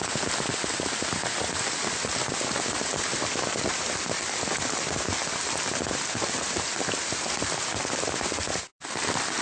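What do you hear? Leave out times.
Steady rain falling on leafy garden trees and waterlogged ground: a dense, even hiss full of separate drop splashes.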